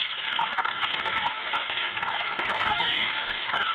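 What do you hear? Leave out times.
Choppy sea water rushing and splashing against a sea kayak's hull and deck as it is paddled, a steady loud rush.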